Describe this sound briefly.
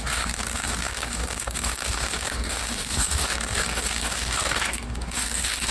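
Packaging being unwrapped by hand.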